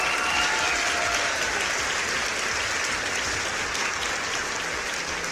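A crowd applauding, dense steady clapping with no break.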